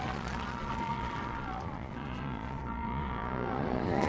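Cattle mooing: several long calls in a row, each about a second and dropping in pitch at its end, over a low rumble.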